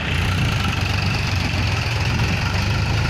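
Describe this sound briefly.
Powertrac tractor's diesel engine running hard under load in deep mud.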